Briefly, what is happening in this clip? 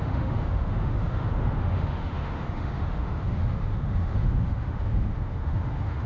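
Mercury outboard motor idling and pushing a center-console bay boat along at low speed, a steady low hum that sounds good.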